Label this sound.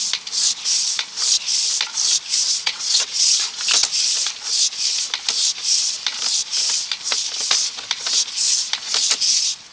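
sewer camera cable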